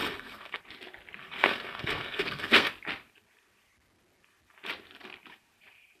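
Gift-wrapping paper crinkling and tearing as a pit bull rips at a present with its teeth, in a run of bursts for about three seconds, then once more briefly a couple of seconds later.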